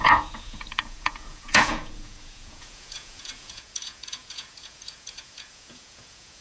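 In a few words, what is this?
power tool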